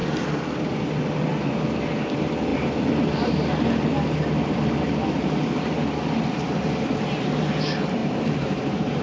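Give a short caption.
Engine of a Tom Sawyer Island raft running steadily under way, with a low hum and water churning in its wake.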